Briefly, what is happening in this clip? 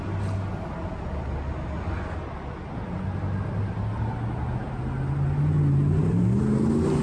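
2018 Ram 1500's Hemi V8 exhaust through a Mufflex 24 muffler kit.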